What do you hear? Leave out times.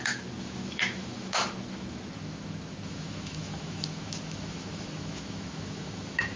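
Pressed eyeshadow being scraped out of its compact pan with a small metal blade.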